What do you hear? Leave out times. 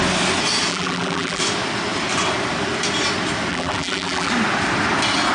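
Metal tongs and spatula clicking and tapping on a hotteok griddle, over a faint steady hiss of frying.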